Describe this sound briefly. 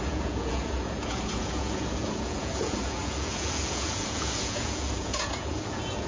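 A steady low rumble with a hiss over it.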